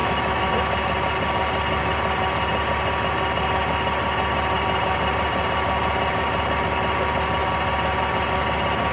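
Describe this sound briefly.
Large vehicle engine idling steadily, an even hum that holds the same pitch throughout, from a BMP infantry fighting vehicle.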